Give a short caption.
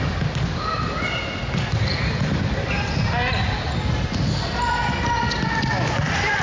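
Indoor basketball game on a hardwood court: a ball bouncing, sneakers squeaking in a few short high-pitched chirps, and players and spectators calling out, all echoing in a large gym hall.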